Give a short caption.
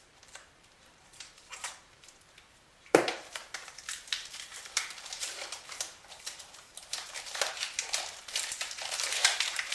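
Packaging being opened: a few faint scissor snips.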